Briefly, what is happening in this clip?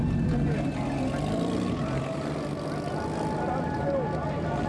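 Several Heritage F2 stock cars with Ford side-valve engines racing together, their engines revving up and down in pitch as they come past and away through the corners.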